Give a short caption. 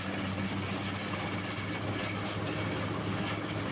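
Compost shredder driven by a small engine running steadily under load, its drum blades chopping green leafy branches, with a constant low hum and a noisier chopping hiss that swells and eases several times as material goes through.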